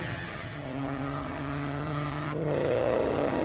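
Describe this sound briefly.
BMW E46 M3's S54 3.2-litre straight-six, heard from inside the cabin, accelerating hard through the gears. The revs climb again and again, dropping back at each gear change. It runs first with the stock intake.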